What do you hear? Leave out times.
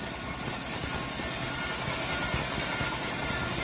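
Home-built bandsaw ripping a plank of dry teak lengthwise.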